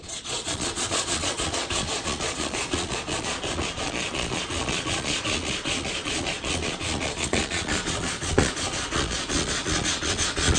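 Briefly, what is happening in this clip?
Hand sanding a rusty metal wiper arm with 180-grit sandpaper.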